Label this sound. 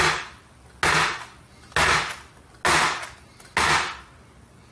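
baking sheet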